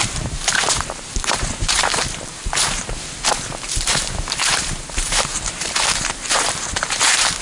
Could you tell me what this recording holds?
Walking in forest
Recorded in Northern Jutland in a small forest near Jenle Museum. I used a Sm-7b, Zoom h5 and Skylifter.
Use it for whatever you like :)
forest, footsteps